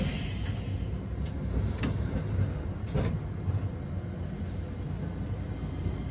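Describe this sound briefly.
Hakodate city streetcar running along street track: a steady low rumble of motors and wheels, with occasional sharp clacks.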